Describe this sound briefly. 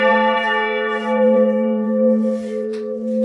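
Two large swinging church bells, about 450 kg and 380 kg, rung together in a steady run of clapper strokes over a constant deep hum.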